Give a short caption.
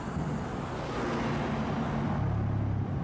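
Tosaden streetcar running.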